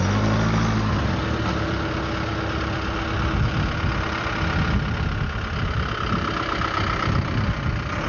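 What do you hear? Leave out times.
Heavy diesel bus engines running.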